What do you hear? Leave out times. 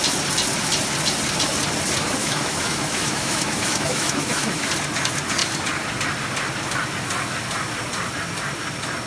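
Komori Lithrone LS 40 sheetfed offset press running.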